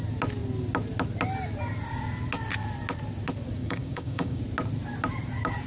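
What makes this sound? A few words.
tool tapping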